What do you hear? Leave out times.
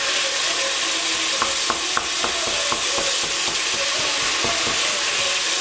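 Minced beef sizzling in hot oil in a stainless-steel pot while a spoon stirs it and breaks it into crumbs, so that it browns without forming lumps.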